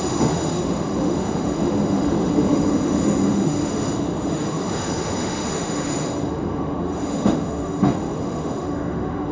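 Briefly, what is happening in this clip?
Class 150 Sprinter diesel multiple unit running, heard from inside the carriage.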